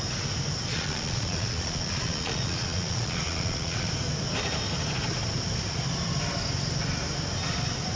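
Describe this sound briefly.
Insects droning steadily in one continuous high-pitched tone, over a low, steady background rumble.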